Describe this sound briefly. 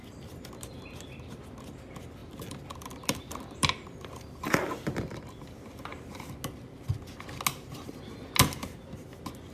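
Scattered small clicks and taps of a screwdriver working a wall receptacle's terminal screws while its wires are handled, with a handful of sharper clicks spread through.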